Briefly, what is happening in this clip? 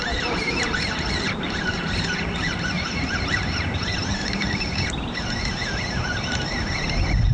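Small birds chirping and twittering.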